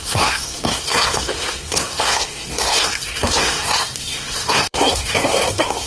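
A hand squishing and kneading raw chicken pieces in a wet masala marinade, making irregular soft, wet squelches.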